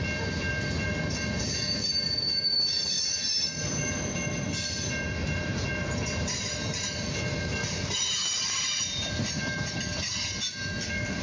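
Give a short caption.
Freight cars of a long manifest train rolling past close by: a steady rumble of wheels on rail.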